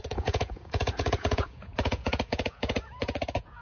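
Tippmann paintball gun firing on full auto: about six rapid bursts of quick shots, which stop shortly before the end.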